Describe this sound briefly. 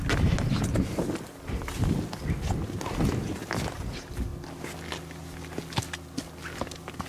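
Footsteps of hikers in crampons on rock, wet moss and snow: irregular heavy steps with sharp clicks and scrapes from the spikes.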